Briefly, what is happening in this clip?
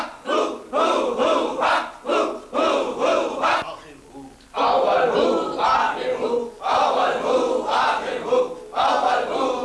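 A group of men chanting zikr in unison, repeating a short devotional phrase over and over in a fast, steady rhythm.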